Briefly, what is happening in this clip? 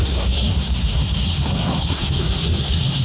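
Pond-side evening ambience: a steady high-pitched insect chorus over a low rumble.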